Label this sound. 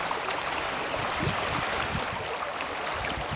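sea waves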